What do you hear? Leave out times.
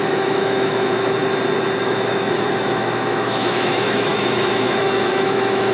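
Supermax Rebel vertical machining center running with its spindle at steady speed: a high steady whine over the hum and rush of the machine's motors and fans.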